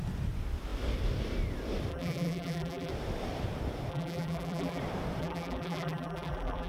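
Steady rushing of surf and wind, played from a television's speakers as the soundtrack of a video installation, with a few faint high chirps.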